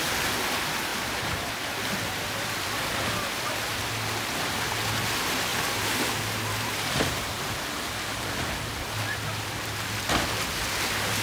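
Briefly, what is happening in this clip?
Choppy inlet water and wind noise, with the steady low drone of a center-console boat's engines as it runs through the waves.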